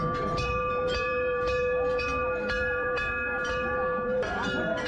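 Brass temple bells struck again and again, about two strokes a second. Several bells of different pitches ring on over one another above the murmur of a packed crowd.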